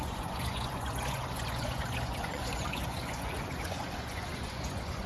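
Floodwater from an overflowing river running steadily, an even rush of water with a low rumble underneath.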